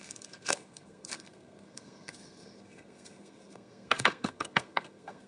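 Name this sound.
booster pack wrapper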